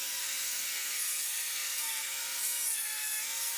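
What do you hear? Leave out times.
Electric die grinder with a carving bit, running at a steady high whine as it grinds into wood.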